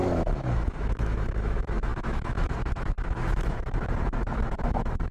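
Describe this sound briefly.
Porsche Boxster engine through a tuned exhaust, pulling up a hill climb.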